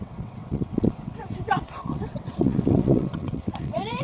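Indistinct children's voices, with short bits of talk or vocal sounds, over rustling and knocking close to the microphone.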